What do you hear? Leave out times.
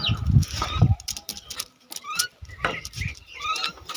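Short rising chirping animal calls, repeated in small clusters, over an intermittent low rumble.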